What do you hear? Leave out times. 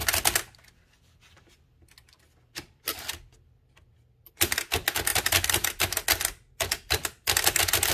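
Antique Bennett typewriter, a tiny single-element machine with a type cylinder, typed at speed.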